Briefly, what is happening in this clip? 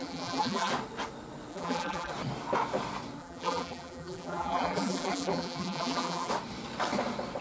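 A man eating a beef bowl with chopsticks from a plastic takeout container: irregular clicks and scrapes of the chopsticks against the container, with chewing in between.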